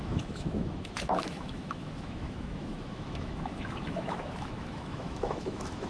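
Stand-up paddleboard paddle dipping and pulling through calm water, with small splashes and drips over a steady low rumble; one sharper splash about a second in.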